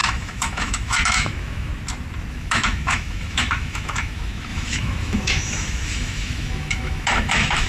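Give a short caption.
Screwdriver working small screws out of a printer's sheet-metal back panel: irregular light clicks and taps of the tool on the screw heads and metal.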